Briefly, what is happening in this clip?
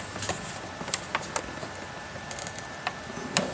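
Scattered light clicks and knocks of a camera and its mount being handled while the camera is lowered.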